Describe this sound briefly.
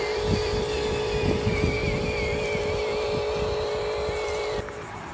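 Radio-controlled toy construction vehicle running.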